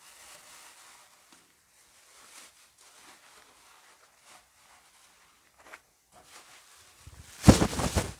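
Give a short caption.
Clear plastic sheeting rustling and crinkling as it is pulled off a stack of foam packing blocks.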